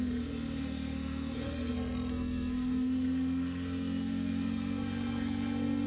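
Acura RSX's K20 four-cylinder engine running steadily at idle through an open header with no exhaust pipe bolted on after it, really loud.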